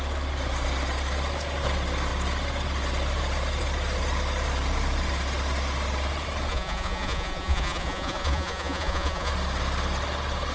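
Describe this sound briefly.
Caterpillar D5 bulldozer's diesel engine running steadily, a deep even hum.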